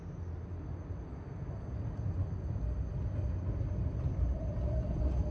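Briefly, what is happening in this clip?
Tram running on its rails.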